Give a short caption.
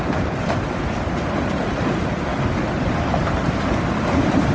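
Water rushing and churning through a concrete channel.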